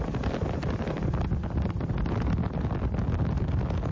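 Motorboat under way, its engine running beneath loud wind buffeting on the microphone.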